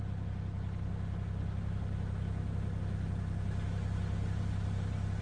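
A narrowboat's diesel engine running steadily underway, a deep even drone with no change in pace.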